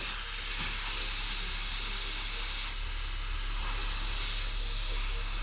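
Air rushing out of an inflatable paddle board's open valve: a loud, steady hiss that starts abruptly and stops near the end. The valve pin is in the pushed-in, open position rather than out.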